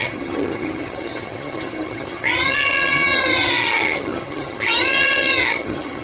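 A kitten meowing three times: a short meow, a longer one about two seconds in that drops in pitch at its end, and another short meow about four and a half seconds in.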